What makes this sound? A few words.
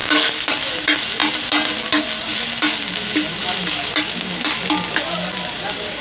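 wok stirring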